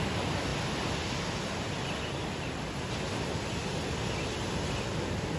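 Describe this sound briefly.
Steady wash of surf breaking on a beach, with wind across the microphone adding a low rumble.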